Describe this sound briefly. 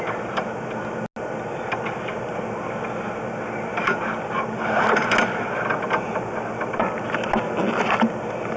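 Sewer inspection camera's push cable being fed down the line in strokes.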